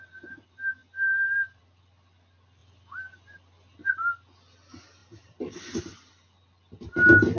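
A person whistling a few short notes, mostly held on one pitch with a couple of quick slides, broken by two short noisy bursts, over a faint steady electrical hum.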